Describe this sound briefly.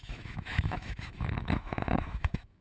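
Crackling, rubbing handling noise from fingers on the head-mounted camera's housing.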